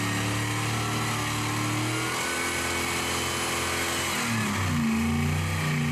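Rock buggy engine held at high revs under full throttle while its tyres spin and smoke on wet sandstone. The note holds steady for about two seconds, breaks, then dips and climbs again in the second half.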